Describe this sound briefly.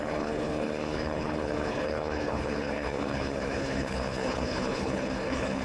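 Manned multirotor flying platform hovering low: a steady drone of many spinning propellers, its pitch wavering slightly up and down as the rotors change speed to hold it in the air.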